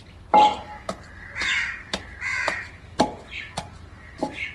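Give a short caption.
Red wooden pestle pounding boiled potato and peas in a terracotta mortar.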